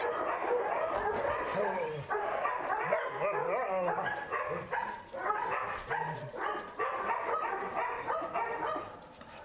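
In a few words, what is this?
dogs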